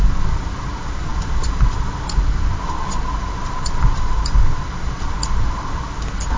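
Computer mouse button clicking, about a dozen light clicks at irregular intervals, over a low steady background hum.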